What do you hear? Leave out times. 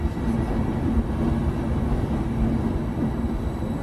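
Trenitalia Intercity passenger coaches rolling past a station platform: a loud, steady rumble of wheels on the rails with a steady low hum underneath.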